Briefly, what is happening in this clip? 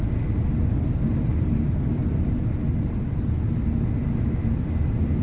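Shinkansen bullet train running, heard from inside the passenger cabin: a steady low rumble with a faint high whine that fades in and out.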